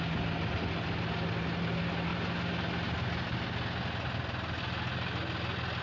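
John Deere tractor's diesel engine running steadily at an even speed.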